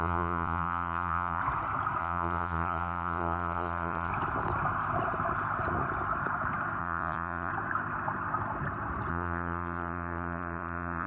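Steady gurgling water noise with a low hum, heard through a camera submerged in a koi pond, with one brief knock near the middle.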